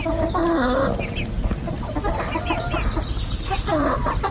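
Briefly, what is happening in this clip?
A mixed flock of young hens (Starlight Green Eggers, Sapphire Gems and Rhode Island Reds) clucking and calling on and off in short clusters.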